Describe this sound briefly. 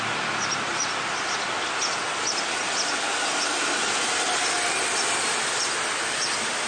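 Busy road traffic.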